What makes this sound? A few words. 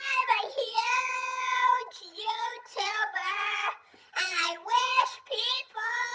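child singing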